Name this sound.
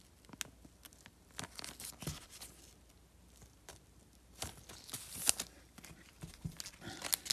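card pack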